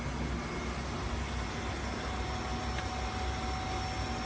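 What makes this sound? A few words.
turboprop engine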